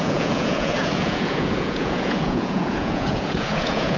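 Steady surf and wind noise buffeting the microphone on an open beach, with one brief click about three and a half seconds in.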